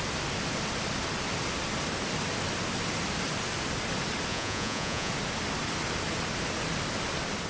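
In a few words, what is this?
rushing water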